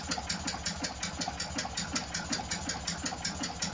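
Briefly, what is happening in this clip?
Homemade model twin-cylinder hot-bulb semi-diesel engine (20 mm bore, 36 mm stroke) running steadily on kerosene: an even, rapid beat of firing strokes with light mechanical clatter.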